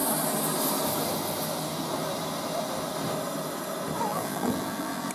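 Steam hissing steadily from around the cylinders of a standing LMS Ivatt Class 2MT 2-6-2T tank engine.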